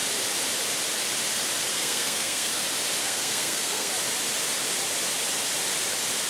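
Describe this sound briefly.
Waterfall: falling water rushing steadily and evenly, with no change in level.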